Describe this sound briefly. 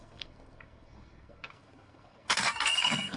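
A car tyre rolling over and crushing plastic toys and other objects on asphalt, one after another.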